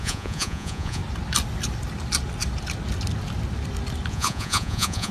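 Raccoon chewing Froot Loops cereal taken from a person's hand: faint, irregular crunching clicks over a low steady hum.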